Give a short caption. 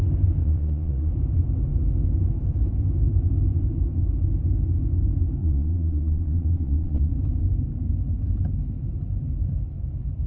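Car driving on city streets.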